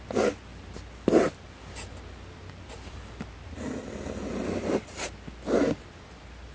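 Pen scratching across drawing paper: a few short strokes, then a longer stroke about three and a half seconds in.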